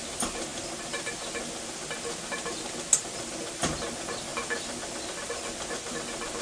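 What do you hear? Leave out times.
Märklin 4097 model steam engine unit running on steam from a small homemade boiler.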